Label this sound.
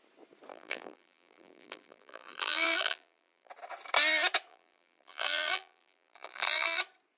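drill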